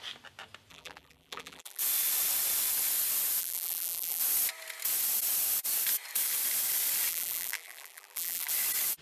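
Power drill with a one-eighth-inch bit drilling out a loose rivet in an A.L.I.C.E. pack frame. It runs steadily from about one and a half seconds in, stopping briefly three times, with light handling before it starts.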